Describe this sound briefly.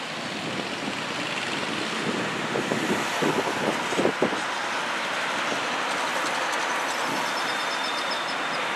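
Gusty wind buffeting the microphone over a steady rush of city traffic.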